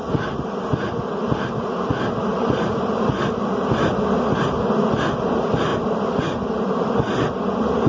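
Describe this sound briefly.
A colony of honey bees buzzing steadily while the nest is smoked and opened for honey, with frequent light knocks over the hum.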